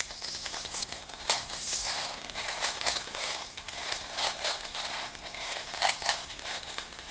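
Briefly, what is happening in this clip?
Plastic 4x4 Rubik's cube being turned quickly by hand: a fast, irregular run of soft clicks and clacks as its layers turn.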